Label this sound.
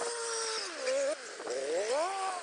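engine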